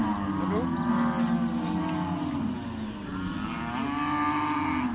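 A bull bellowing in long, drawn-out calls while held down and castrated: one call running on into the first couple of seconds and a second starting about four seconds in.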